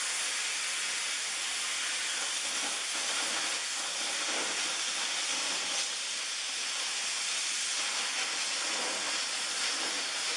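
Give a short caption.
Robot-guided cutting torch cutting a bevel along the edge of a 50 mm steel plate: a loud, steady hiss with a faint high whistle.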